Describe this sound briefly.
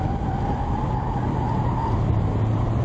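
A car being driven hard through an autocross cone course, heard from inside the car: the engine rises and falls with the throttle over steady road and wind noise. The tyres squeal briefly in several corners.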